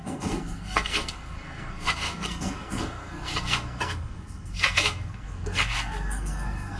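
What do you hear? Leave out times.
A kitchen knife cutting again and again through rubbery flesh on a plastic cutting board.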